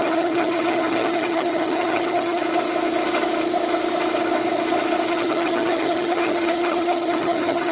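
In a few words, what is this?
lathe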